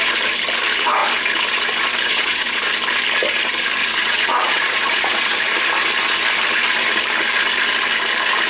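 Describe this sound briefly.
Pieces of pork leg sizzling as they are lowered one by one into hot lard in a thick aluminium pot, a steady hiss of deep-frying while each piece is held in the tongs to sear so it does not stick. About six short sharp clicks sound through it.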